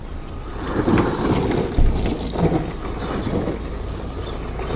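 Axial SCX10 Honcho RC truck driven hard on a Carson CE-4 electric motor: the motor and gears whine in throttle bursts while the tyres crunch and throw gravel. The bursts swell about a second in and again near the end as it climbs the pile.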